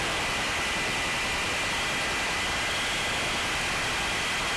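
Hovering search-and-rescue helicopter heard as a loud, steady hiss like static, with a thin steady whine high up.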